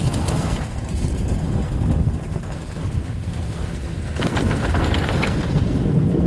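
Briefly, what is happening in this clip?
Wind buffeting the microphone with a low rumble during a ride up on a detachable high-speed quad chairlift.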